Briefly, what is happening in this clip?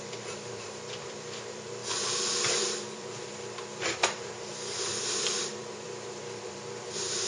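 Wooden carriage of a homemade printer frame pushed back and forth by hand on metal drawer slides.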